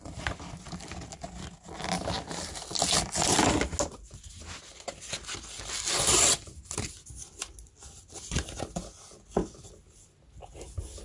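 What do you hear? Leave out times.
Cardboard-and-plastic blister pack of a toy monster truck being torn open by hand: irregular tearing and crinkling of plastic and card in bursts, with scattered sharp clicks.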